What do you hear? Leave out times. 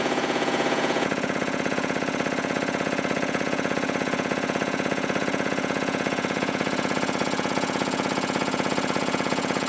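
Matsubara CMH 114A marine piston air compressor, driven by its electric motor, running steadily on a test bed with a continuous mechanical clatter.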